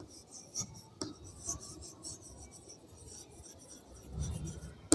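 Chalk writing on a chalkboard: faint scratching of the chalk strokes, with a few light taps in the first two seconds.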